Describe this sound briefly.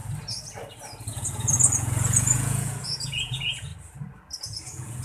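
Konin ijoan, a small caged songbird, giving rapid high-pitched chirps again and again, with fluttering wings and low rumbling bumps in between.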